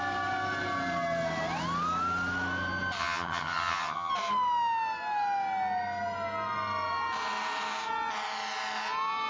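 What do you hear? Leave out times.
Several fire-truck and emergency-vehicle sirens wailing at once, their pitches rising and falling and overlapping as the trucks drive past, with diesel engines rumbling underneath.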